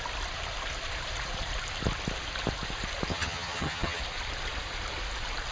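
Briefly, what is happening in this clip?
Shallow rocky creek of ice meltwater running: a steady rush of flowing water.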